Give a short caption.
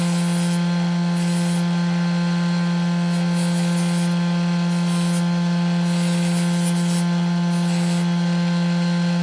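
A motorized spindle machine runs with a steady, even hum. Short scraping rubs come and go on top of it as leather card-holder pieces are pressed against the spinning spindle, one after another.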